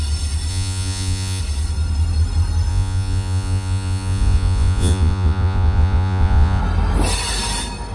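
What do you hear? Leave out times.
Union Pacific GP40N diesel locomotive running light past at slow speed: a loud, steady low engine hum with steel wheels on the rail.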